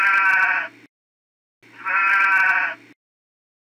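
A sheep bleating twice, each bleat about a second long with a quavering pitch, the second starting about two seconds after the first.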